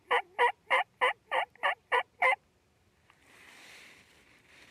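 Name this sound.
turkey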